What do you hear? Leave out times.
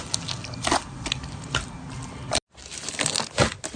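Hands squeezing and kneading slime, making dense crackling and popping. First a foam-bead slime crunches.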